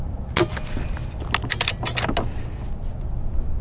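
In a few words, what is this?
air rifle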